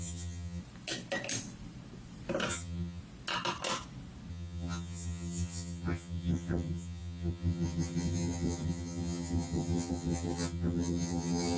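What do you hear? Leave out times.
Pastel pencils scratching faintly across textured pastel paper in bursts of short hatching strokes, with pauses between.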